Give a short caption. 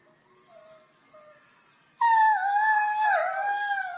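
Doberman puppy howling while playing.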